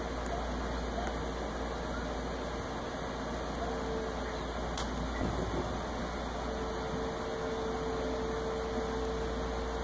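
Steady mechanical hum of room noise with a faint held tone, and a single sharp click about five seconds in.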